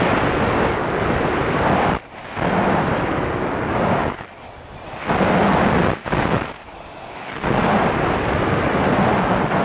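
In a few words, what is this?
wind noise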